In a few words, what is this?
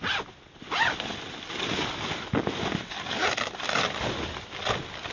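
footsteps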